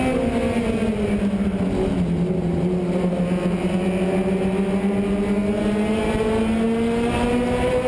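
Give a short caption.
Stadium stock race car engine heard from on board at full throttle.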